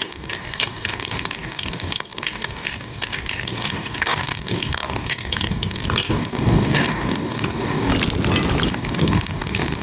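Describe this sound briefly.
Belyashi, meat-filled dough pies, frying in a pan of hot oil: dense, steady sizzling and crackling with a few sharper pops. The sizzling jumps up as the first raw pie goes into the oil.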